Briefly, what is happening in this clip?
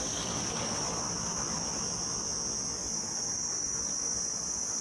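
A steady, high-pitched insect chorus, droning without a break.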